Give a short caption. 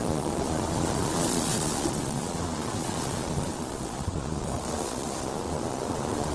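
Rough sea surf washing in and breaking against rocks: a constant rushing.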